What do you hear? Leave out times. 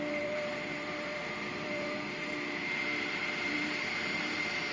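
Multi-head CNC router with four air-cooled spindles running at speed while routing grooves in an MDF panel: a steady high whine made of several held tones over a loud rushing noise.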